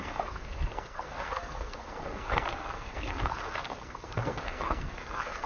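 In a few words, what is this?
kayak paddle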